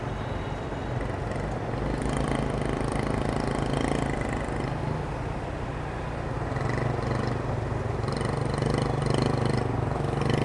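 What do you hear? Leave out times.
Motorbike engines running steadily in street traffic, with a low hum that swells a little now and then and some light rattling.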